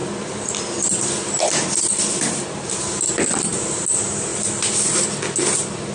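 Spice jars and a plastic spoon being handled: a handful of sharp knocks and clinks as jars and containers are picked up and set down, the loudest a little before three and a half seconds in.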